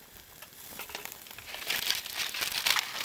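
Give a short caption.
Aluminium foil crinkling as it is handled and folded up in the hands.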